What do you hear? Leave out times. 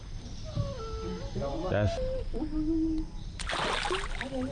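Water sloshing and splashing against a small boat.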